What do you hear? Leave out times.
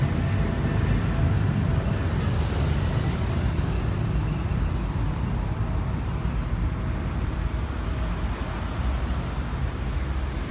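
Boeing 777-200ER's twin GE90 turbofans passing overhead in a departure climb.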